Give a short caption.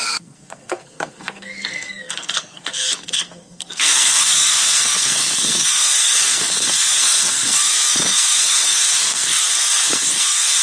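Bandsaw running and cutting a thick wooden beam along a curved line.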